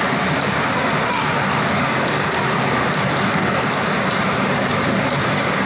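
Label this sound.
computer mouse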